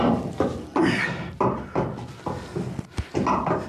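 Metal clunks and knocks from the rudder stock and its bolt flange, shifted by hand against the steel hull to line up the mounting pins. About one or two knocks a second, each dying away quickly, the first the loudest.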